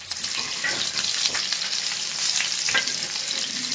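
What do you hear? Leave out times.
Masala-coated kizhangan (sand whiting) fish shallow-frying in oil on a tawa: steady sizzling with many small crackles.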